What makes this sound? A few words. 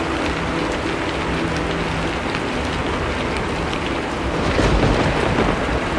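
thunderstorm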